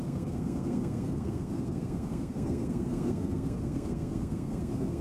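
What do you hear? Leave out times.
Steady, low rush of the Brooks River running fast over rapids.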